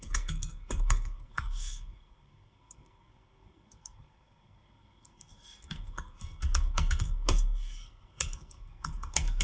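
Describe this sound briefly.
Typing on a computer keyboard.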